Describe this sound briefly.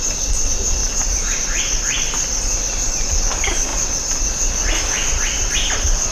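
Tropical rainforest ambience dominated by a steady, high-pitched cicada drone.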